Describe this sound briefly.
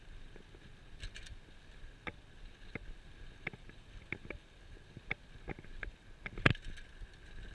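Bicycle riding over a bumpy sandy dirt track: frequent rattling clicks and knocks from the bike over the ruts.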